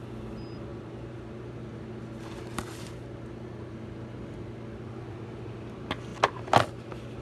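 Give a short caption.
Crane ultrasonic humidifier running with a steady low electrical hum.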